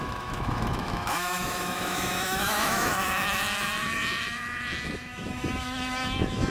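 Two RC dragsters' small engines launching off the line about a second in and revving hard down the strip, their high whine climbing in pitch, then dropping away shortly before the end.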